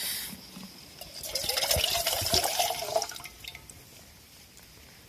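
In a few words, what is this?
pouring water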